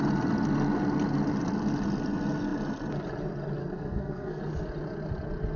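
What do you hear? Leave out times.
Heng Long M1A2 Abrams RC tank driving, its sound unit playing a steady running-engine sound along with the noise of its drive and tracks.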